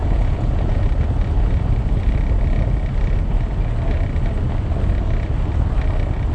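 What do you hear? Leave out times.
Car driving over a cobblestone street: a steady, dense low rumble of the tyres on the stones, with road noise.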